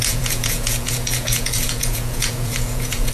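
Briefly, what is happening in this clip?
A toothbrush scrubbing the inside of an Abu Garcia Ambassadeur 6500CL reel's metal frame.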